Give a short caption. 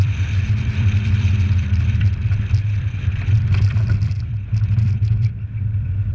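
Suzuki Samurai 4x4 driving on a road: a steady, loud low engine-and-road rumble with a hiss of wind and tyre noise above it, muffled through a sealed GoPro case.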